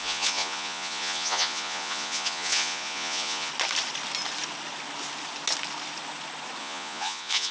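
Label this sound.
snapping stems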